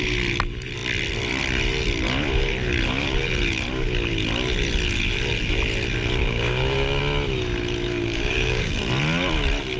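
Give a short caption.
Mini dirt bike engine revving up and down as the bike races around a dirt motocross track.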